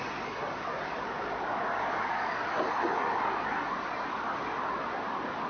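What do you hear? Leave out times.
Steady noise of city road traffic going by, with no single vehicle standing out.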